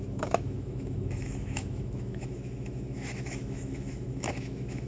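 Paper index cards being handled and set down: a few light taps and brief rustles over a steady low hum.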